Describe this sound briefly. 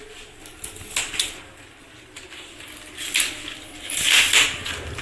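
Crisp rustling, crackling and snapping of fresh green onion stalks being handled and their outer layers peeled off, in short irregular bursts.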